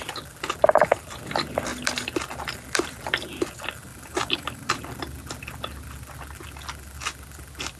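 A person quietly chewing a hash brown topped with jam: scattered soft mouth smacks and a few sharp clicks, with a brief hum about a second in.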